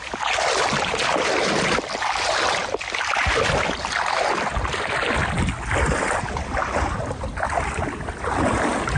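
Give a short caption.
Water splashing and sloshing in repeated surges, with wind buffeting the microphone.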